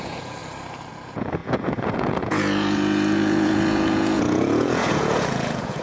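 Honda C90 motorcycle's small single-cylinder four-stroke engine in quick cuts: after the fading tail of an explosion effect, it runs at a steady note and then revs up with a quick rise in pitch about four and a half seconds in.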